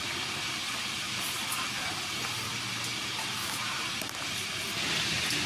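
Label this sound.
running water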